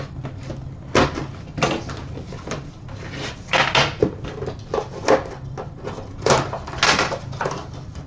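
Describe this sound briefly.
Hands unwrapping and opening a metal Upper Deck The Cup hockey card tin: an irregular run of knocks, clicks and short rustling scrapes as the tin and its packaging are handled and the lid comes off.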